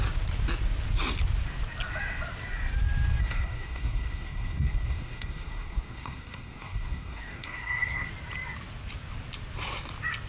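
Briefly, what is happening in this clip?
Domestic chickens: a rooster crowing, with some clucking, in short faint calls that come and go several times.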